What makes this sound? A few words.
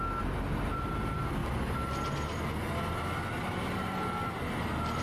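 mixer truck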